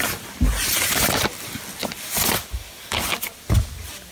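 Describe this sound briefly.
Handling noise: irregular knocks and clicks with bursts of rustling as a plastic DVD case and card are moved about by hand.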